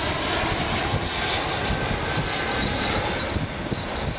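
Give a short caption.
Jet airliners on final approach passing low overhead, with a steady rumble of jet engines.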